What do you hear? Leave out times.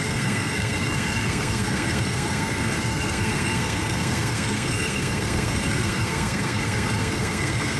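UH-60 Black Hawk helicopter running on the ground before takeoff: its twin turboshaft engines give a steady whine over the loud, even noise of the turning rotors.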